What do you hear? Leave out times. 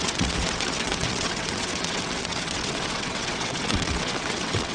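Rain pattering steadily on the car's roof and windows, heard from inside the cabin, with a few soft knocks.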